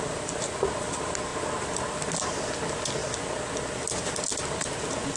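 Light, scattered clicks and taps of a small clear plastic tape-light connector being handled and turned in the fingers, with a few clicks close together about four seconds in.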